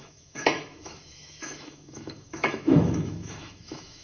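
Dry flour and semolina being mixed by hand in a stainless steel bowl: fingers scraping through the flour and knocking against the bowl's metal side in scattered short clicks, with a louder thump about three seconds in.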